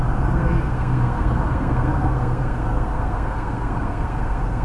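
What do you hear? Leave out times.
Car engine and tyre noise heard from inside the cabin, a steady low rumble while driving up a winding mountain road.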